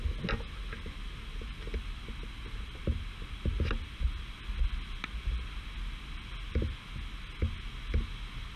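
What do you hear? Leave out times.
Hail and rain falling, a steady hiss broken by irregular sharp ticks of hailstones striking, with gusty wind rumbling on the microphone.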